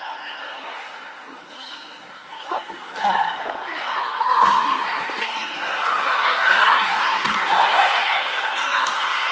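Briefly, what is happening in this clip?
Floorball players shouting and calling to each other during play, echoing in a large sports hall, with occasional sharp clacks of sticks and the plastic ball.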